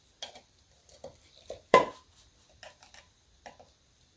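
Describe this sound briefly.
Sign-painting supplies being handled on a work surface: scattered clinks and knocks of small hard objects.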